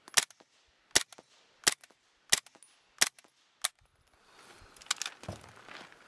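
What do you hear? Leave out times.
Heckler & Koch MP5K in 9mm firing subsonic rounds through a dry Gemtech Multimount suppressor.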